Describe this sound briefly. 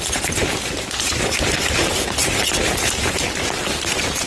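Light rain pattering, with small crackles from a smoking, damp-wood campfire.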